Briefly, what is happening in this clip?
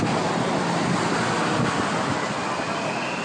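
Low, rumbling vehicle noise that slowly fades.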